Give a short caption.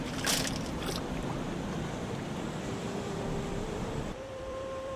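Sea surf washing over rocks, a steady rush.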